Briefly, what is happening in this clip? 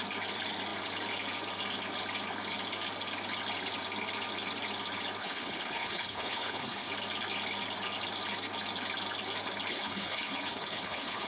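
Beko WTB741R2A front-loading washing machine filling with water: a steady rush of water running into the drum, with a low steady hum under it.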